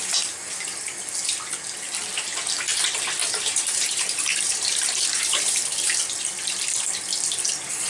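Bathroom sink faucet running while hands are washed under the stream, the water splashing into the basin. The tap is shut off right at the end.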